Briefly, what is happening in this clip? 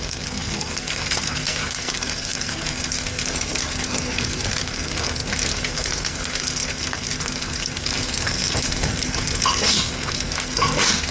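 Ham slices and an egg with imitation crab sizzling steadily in a nonstick frying pan.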